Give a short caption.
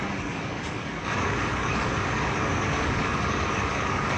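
Hino Ranger bus's diesel engine running under way, heard from inside the driver's cab, with road and rattle noise.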